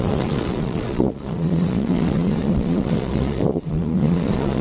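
Loud wind rush on the action camera's microphone during a fast speed-riding descent on skis under a paraglider wing, mixed with skis running over snow. The rush drops out briefly twice, about a second in and near four seconds.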